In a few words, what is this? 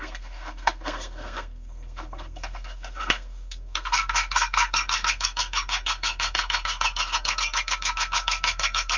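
bandsaw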